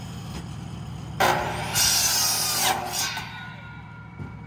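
Electric miter saw cutting through pine 2x4s for about two seconds, starting sharply and then fading as the blade winds down. A couple of light wooden knocks follow. A steady low hum runs underneath throughout.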